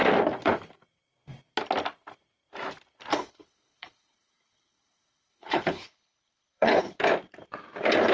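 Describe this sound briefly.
Metal hand tools clattering and clunking against each other in irregular bursts of knocks, with a few short metallic rings among them.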